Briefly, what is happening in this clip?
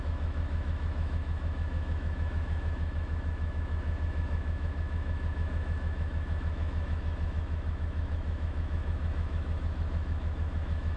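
Bergepanzer 2 armoured recovery vehicle's V10 diesel engine idling steadily, with a thin steady whine over the low engine note.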